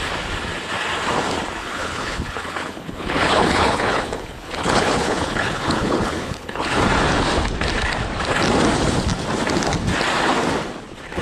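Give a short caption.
Wind rushing over the helmet camera's microphone, mixed with skis scraping and hissing over snow.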